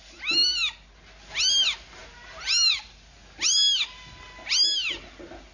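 Newborn kitten mewing in high-pitched cries, each rising and then falling, about one a second, six times.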